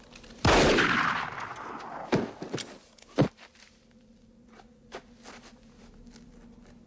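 A single loud gunshot about half a second in, with a long fading echo, followed by a few shorter, sharp bangs over the next three seconds. After that only faint small clicks remain.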